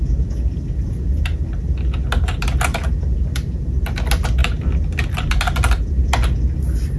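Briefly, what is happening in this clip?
Typing on a computer keyboard.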